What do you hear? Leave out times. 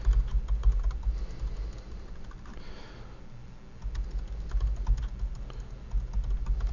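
Typing on a computer keyboard: a quick, continuous run of key clicks over a low rumble.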